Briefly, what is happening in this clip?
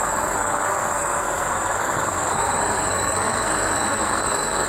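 Align T-REX 600 ESP electric RC helicopter running with its rotor spinning: a steady high whine from the motor and drive gears over the rush of the rotor blades.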